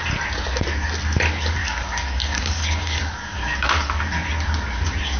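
Fried rice cooking quietly in a pot on a gas stove: a faint hiss over a low steady hum, with a few light clicks about one, one and a half and four seconds in.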